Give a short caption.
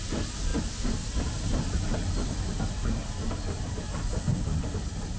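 Steam locomotive working, with a quick, even run of beats under a steady hiss of steam.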